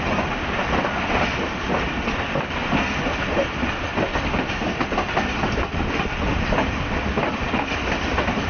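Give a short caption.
Passenger train coaches running along the track, heard from an open coach doorway: a steady rumble with a continuous clatter of wheels on the rails.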